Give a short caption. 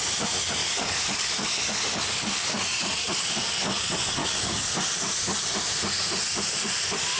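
QR AC16 class steam locomotive working under steam: a loud, steady hiss with a rapid, even rhythm of exhaust beats.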